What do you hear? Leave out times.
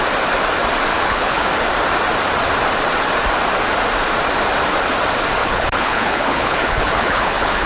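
Whitewater river rapids rushing over rocks: a steady, even rush of turbulent water.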